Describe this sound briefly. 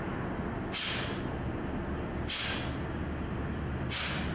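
Kapalbhati breathing.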